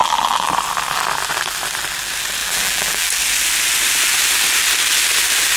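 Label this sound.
crackling noise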